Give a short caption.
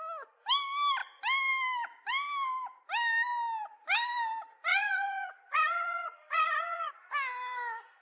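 Puppy crying.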